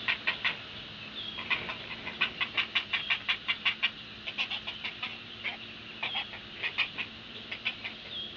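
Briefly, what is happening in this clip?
Great blue heron nestlings giving rapid, chattering begging calls.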